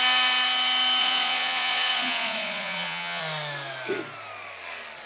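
Electric hand sander's motor running with a steady whine, then switched off about two seconds in and winding down, its pitch falling steadily.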